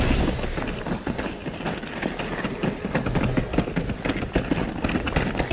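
Mountain bike clattering down a rocky trail, its tyres knocking over stones and its frame and chain rattling in a dense, irregular run of knocks.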